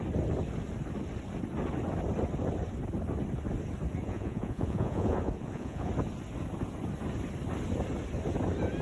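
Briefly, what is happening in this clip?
Ocean surf breaking on the shore under heavy wind buffeting the microphone.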